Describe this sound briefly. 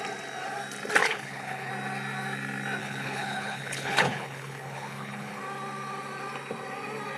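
Electric drive motor and gears of an Axial SCX6 1/6-scale RC rock crawler whining, the pitch rising and falling with the throttle. Several sharp knocks stand out as the tires and chassis hit rock.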